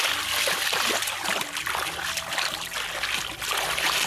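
Thick wet mud and shallow water sloshing and splashing as bare feet and hands churn through a muddy rice-paddy pool, with many small splashes.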